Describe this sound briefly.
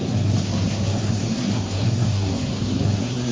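Minced chicken sizzling in a wok, a steady hiss, over a low steady hum.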